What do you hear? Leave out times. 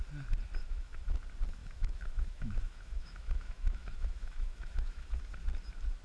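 A runner's footfalls jolting the body-worn action camera, giving heavy low thuds in a steady running rhythm, with wind buffeting the microphone.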